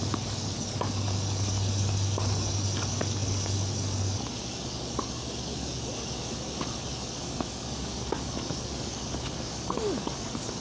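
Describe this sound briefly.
Tennis rally on a hard court.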